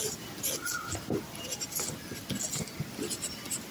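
Pen writing on paper: faint, irregular short scratches and taps of the pen tip, with one sharper tap a little over a second in.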